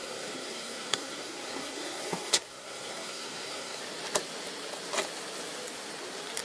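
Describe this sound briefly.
Scattered small clicks and ticks of hands handling thin hookup wire and alligator-clip test leads on a workbench, over a steady hiss.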